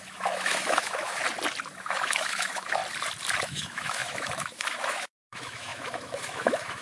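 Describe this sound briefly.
Shallow muddy water sloshing and splashing as feet wade through it and a long-handled metal fork is pushed through the water, a dense run of small irregular splashes.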